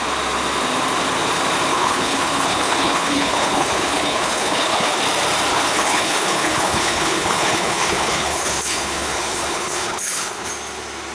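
Sri Lankan diesel multiple unit passing close by: a loud, steady rush of coaches and power-car engine. From about eight and a half seconds in, as the rear power car draws away, a run of sharp clicks sounds over a slightly lower rumble.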